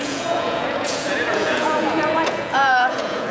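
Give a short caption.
Overlapping chatter of many people echoing in a large hall.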